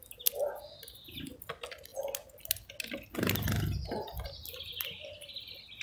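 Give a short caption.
Small wild birds feeding at a feeder: frequent sharp clicks of beaks pecking at seed.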